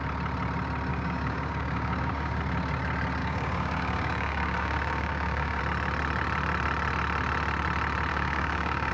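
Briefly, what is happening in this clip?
John Deere 7810's six-cylinder diesel engine idling steadily.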